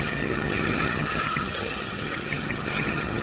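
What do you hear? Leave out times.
Bicycle riding fast down a dirt trail: tyres running over dirt and loose leaves.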